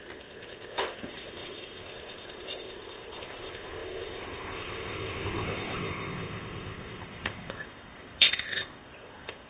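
Battery-powered Hello Kitty toy blender's small motor whirring for about four seconds, with a brief dip partway through. About eight seconds in comes a loud clatter of plastic, and a lighter click near the end.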